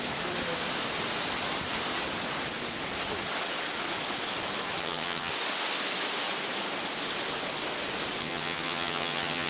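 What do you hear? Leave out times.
Rushing river water: a steady, loud rush that does not change.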